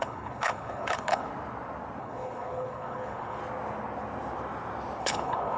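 Steel .223 AK magazine being fitted into a Zastava M90 rifle's magazine well: a few light metallic clicks and knocks in the first second and a half, then one sharp click a little after five seconds in as the magazine is slapped up to engage the catch. The tight fit means it will not lock without a slap.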